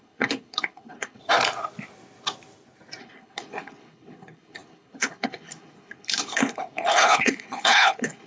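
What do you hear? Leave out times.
A spoon scraping and clicking against a bowl of ice cream, with chewing and mouth sounds, in short irregular bursts separated by quiet gaps.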